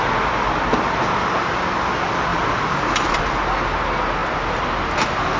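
Steady hiss of road traffic outdoors, with a few light clicks of a key turning in a door lock.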